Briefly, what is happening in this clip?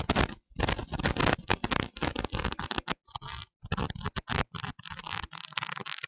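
Harsh crackling static across the whole range, cutting out to silence again and again at irregular moments.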